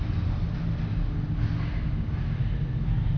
cologne, bruesselerstrasse, einfahrt, lüftung
soundmap: köln/ nrw
toreinfahrt, grosses rohr zu einer lüftungsanlage dazu im hintergrund staubsaugergeräusche, nachmittags
project: social ambiences/ listen to the people - in & outdoor nearfield recordings